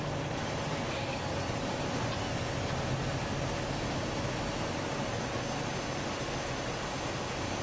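Steady engine and drivetrain noise of a military armoured vehicle heard from inside its cabin, an even roar with a low hum that does not change.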